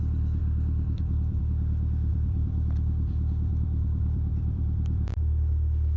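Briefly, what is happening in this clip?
2005 Chevrolet Cobalt SS's supercharged 2.0 L four-cylinder, breathing through a long-tube header, catless downpipe and 2.5-inch ZZP exhaust, idling steadily with a deep tone shortly after a cold start.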